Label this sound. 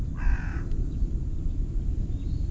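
crow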